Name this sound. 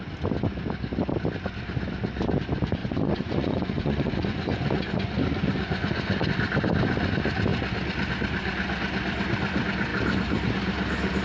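diesel train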